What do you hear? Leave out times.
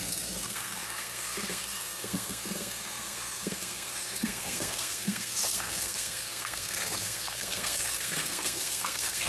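Tap water pouring into a bowl of cut, salted napa cabbage to rinse off the brine, with splashes as a hand turns the leaves under the stream.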